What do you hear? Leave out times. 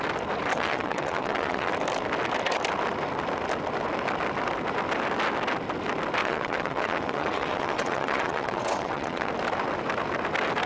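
Steady rush of wind over a handlebar-mounted camera's microphone on a road bike descending at speed.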